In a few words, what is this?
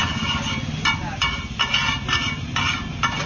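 spatula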